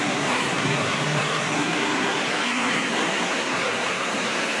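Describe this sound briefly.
A Subaru Legacy's engine running on a chassis dynamometer, mixed with a loud, steady rush from the rollers and a large cooling fan. The engine note holds fairly steady, wavering a little in pitch.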